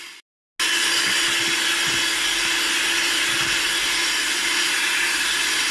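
Electric hand mixer running steadily at speed, its twin beaters whisking sweetened cream as it thickens into whipped cream. The motor sound cuts out abruptly for about half a second just under half a second in, then comes straight back.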